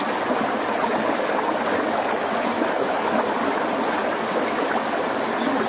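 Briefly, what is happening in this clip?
Mountain stream running over rocks in small cascades: a steady rush of splashing water.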